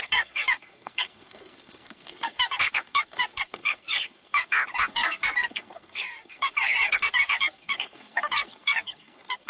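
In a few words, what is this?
jackdaw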